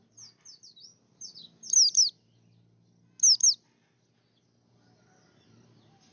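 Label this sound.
white-eye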